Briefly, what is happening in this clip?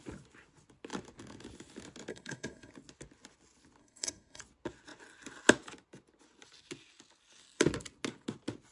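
A cardboard gift box being handled by hands: the card rustling and scraping as it is slid and opened, broken by frequent sharp taps and a few louder knocks.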